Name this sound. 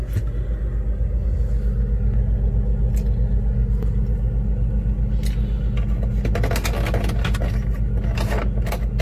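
refrigerator compressor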